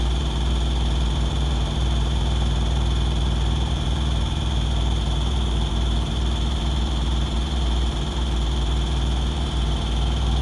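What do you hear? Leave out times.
Hoover DXOAG48AHC-84 front-loading washing machine on its fast spin, running steadily with a deep hum and a thin high whine. The cabinet is vibrating hard.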